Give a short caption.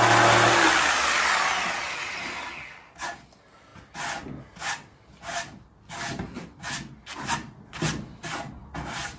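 Corded jigsaw cutting a curve in a wooden bench leg, run in several short bursts with its motor pitch wavering up and down.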